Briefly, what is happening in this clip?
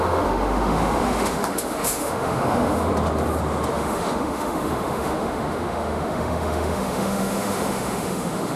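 Road traffic moving off over a reopened level crossing.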